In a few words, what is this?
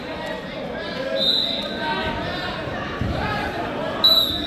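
whistle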